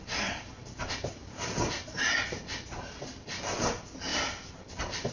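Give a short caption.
A person breathing hard through sit-up crunches.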